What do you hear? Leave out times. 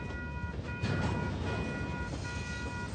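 Freight train of covered hopper cars rolling through a grade crossing, wheels rumbling and clattering on the rails, while the crossing signal bell rings steadily.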